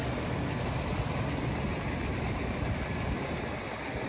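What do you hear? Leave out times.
Diesel engines of harvest machinery running steadily under load, with wind noise on the microphone.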